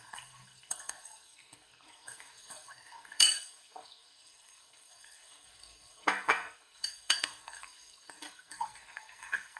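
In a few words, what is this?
spoon and bowl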